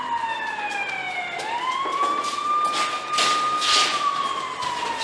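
Police siren wailing: a single tone slides slowly down, sweeps back up about one and a half seconds in, holds high, then slides down again.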